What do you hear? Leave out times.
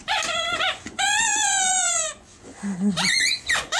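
Squeaky dog toy squeaked over and over by a corgi chewing it: a string of short, high squeaks.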